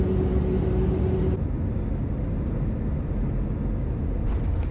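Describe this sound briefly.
Steady rumble and rush of an airliner cabin in flight or taxi.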